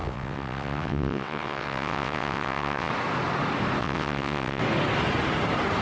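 Steady traffic noise from a busy city road, with a brief low rumble a little over half a second in.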